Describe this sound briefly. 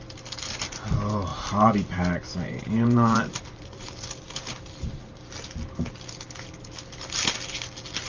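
Foil trading-card pack wrappers crinkling and tearing as packs of Bowman baseball cards are ripped open and the cards handled, in irregular sharp crackles, over a faint steady hum.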